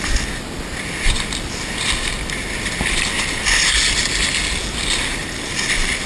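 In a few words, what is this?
footsteps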